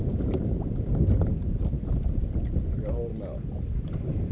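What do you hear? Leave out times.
Wind buffeting the camera's microphone in a low, uneven rumble that rises and falls in gusts.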